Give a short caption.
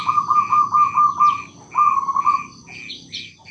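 Zebra dove (perkutut) cooing.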